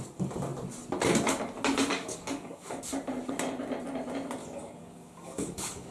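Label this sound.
flour sieve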